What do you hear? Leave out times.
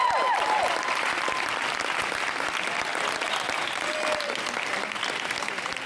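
Large audience clapping and cheering.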